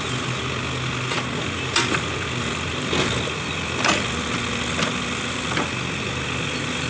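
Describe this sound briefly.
JCB 3DX backhoe loader's diesel engine running steadily while the backhoe arm digs and swings, the engine note shifting now and then as the hydraulics take load.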